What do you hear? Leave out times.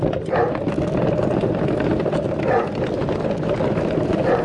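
Dog treadmill running under a running pitbull puppy: a steady rumble.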